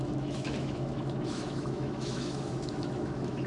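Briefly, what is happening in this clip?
Steady rushing noise of a restaurant wok station's gas burner and exhaust, with scattered clinks of a metal ladle and strainer against the wok.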